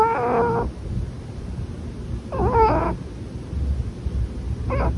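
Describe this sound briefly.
Tabby cat snoring in its sleep.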